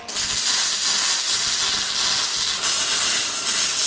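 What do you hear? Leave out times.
A handheld power tool running in several long stretches.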